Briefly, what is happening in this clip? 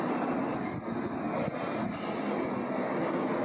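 Munich U-Bahn train coming in from the tunnel and running along the station platform: a steady, loud rumble of wheels on rails.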